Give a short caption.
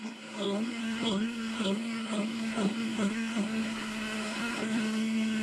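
Makera Z1 desktop CNC mill's spindle cutting aluminium with a 5 mm three-flute end mill.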